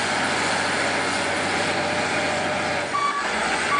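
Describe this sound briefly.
Crawler bulldozer's diesel engine running steadily under load.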